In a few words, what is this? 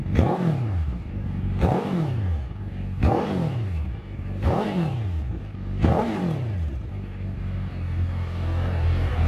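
motorcycle engine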